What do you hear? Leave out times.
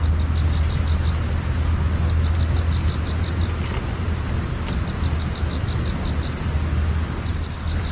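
Insects calling in the forest.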